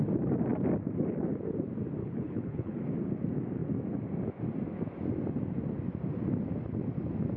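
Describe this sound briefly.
Steady outdoor city background noise.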